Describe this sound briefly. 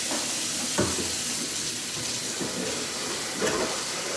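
A steady hiss.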